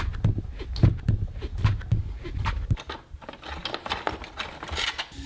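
Potter's tools and a sponge handled in a plastic tub: irregular knocks and clatter for about three seconds, then softer scraping and rubbing. A high hiss and a pulsing hum come in near the end.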